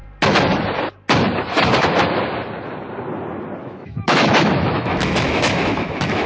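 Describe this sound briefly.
A battery of Bofors FH-77B 155 mm howitzers firing.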